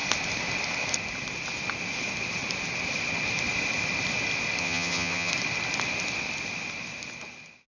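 Wood campfire crackling, with scattered sharp pops, over a steady high-pitched drone; the sound fades out near the end.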